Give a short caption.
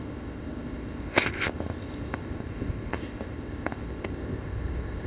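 A pack of dogs moving about on a dirt forest floor: scattered light clicks and ticks.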